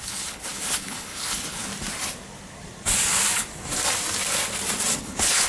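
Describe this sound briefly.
Lupilu size 4 disposable nappies rustling and crinkling as they are moved about and pressed flat by hand on a fleece blanket.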